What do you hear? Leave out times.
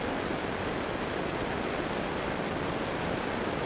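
Steady cabin noise of a de Havilland Canada DHC-6 Twin Otter in level cruise: its twin Pratt & Whitney PT6A turboprop engines and propellers running, with rushing air, heard from inside the aircraft.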